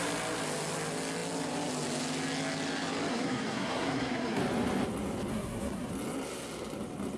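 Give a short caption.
Drag cars' engines: a pair launches hard and accelerates away at full throttle.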